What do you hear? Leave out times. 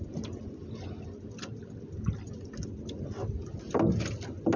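Water lapping and dripping with a low steady rush, under scattered knocks and clicks from handling a fishing hand line and bait.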